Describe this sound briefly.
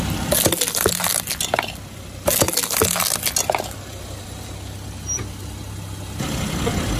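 A series of hard plastic toys and a clear plastic food container cracking, snapping and crunching as a car's tyre rolls over them on asphalt, several separate crushes with sharp loud cracks. Between them the car rolls slowly with a low, steady rumble.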